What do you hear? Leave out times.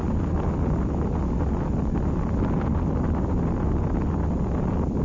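Wind blowing across the microphone: a steady, loud rushing noise with heavy low rumble.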